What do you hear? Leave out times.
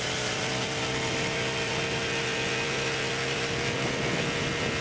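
Eskimo power ice auger running steadily under load, its small two-stroke engine driving the red bit down through thick lake ice. The loud engine note cuts in abruptly and holds a steady pitch.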